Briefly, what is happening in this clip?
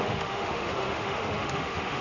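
Bicycle rolling along a paved trail: a steady rushing hiss of tyres on pavement and wind on the handlebar-mounted camera's microphone.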